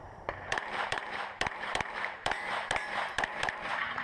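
A 9mm Glock pistol fired rapidly about ten times, mostly in quick pairs about a third of a second apart, each shot followed by a short echo.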